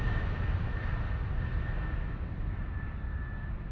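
A steady low rumbling noise with a faint high whine above it, slowly fading.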